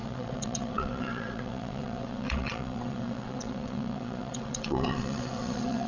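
Scattered computer mouse clicks and keyboard key presses, about nine short clicks with the loudest about four and a half seconds in, over a faint steady hum.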